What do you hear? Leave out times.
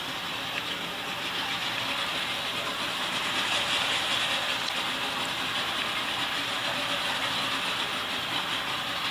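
A catamaran under way at slow speed: a steady rush of wind and water with a low engine hum underneath.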